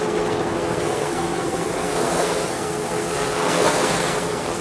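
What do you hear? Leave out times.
Wind and water rushing past a racing sailboat, with a steady engine hum underneath.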